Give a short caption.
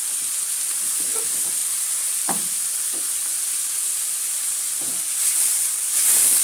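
Raw shrimp sizzling in hot oil in a wok with sliced shallots and chilies, stirred with a wooden spatula that scrapes and knocks against the pan.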